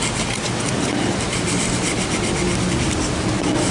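Cotton swab scrubbing inside a multitester's plastic battery compartment, cleaning out corrosion: a faint, continuous scratchy rubbing with a few light clicks.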